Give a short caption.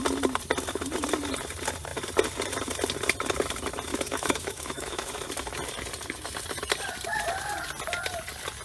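Farmyard fowl calling.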